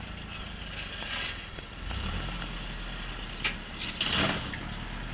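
Lifted Toyota pickup rock crawler climbing a rock ledge, its engine running low and steady at crawling speed. A few short knocks and scrapes come from the truck on the rock, the loudest a sharp clunk a little over four seconds in.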